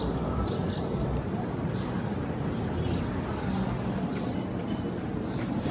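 Birds chirping in short, repeated calls over a steady low background rumble.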